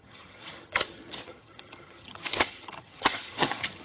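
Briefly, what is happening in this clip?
Footsteps on the forest floor: dry twigs snapping and leaf litter crunching underfoot in a few irregular sharp cracks.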